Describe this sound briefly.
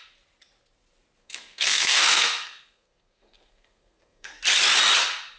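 DeWalt cordless impact driver spinning out bolts that were already cracked loose by hand.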